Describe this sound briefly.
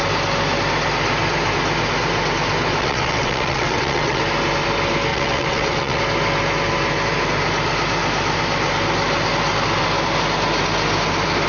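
Tow truck's engine idling steadily, with a steady whine over the engine note.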